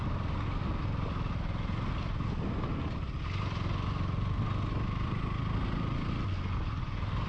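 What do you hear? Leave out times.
A vehicle on the move: an engine running steadily under heavy low rumble, its pitch drifting slowly up and down.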